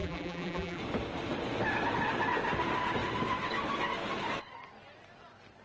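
A passenger train hauled by an Indian Railways WAG-5 electric locomotive runs into a station, a loud steady rumble with a high two-pitched whine coming in about one and a half seconds in. The sound drops abruptly to quieter platform background about four and a half seconds in.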